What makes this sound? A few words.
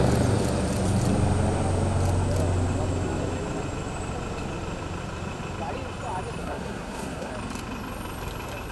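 vehicle engine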